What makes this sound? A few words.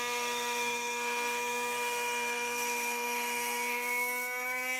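router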